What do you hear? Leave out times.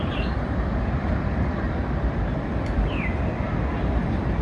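Outdoor ambience of a steady low rumble with songbirds chirping.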